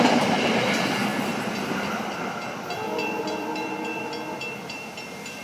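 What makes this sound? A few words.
crossing bell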